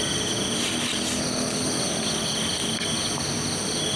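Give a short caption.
Steady chorus of insects trilling at several high pitches, with a few faint chirps and clicks.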